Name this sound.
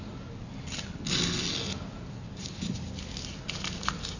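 cigarette paper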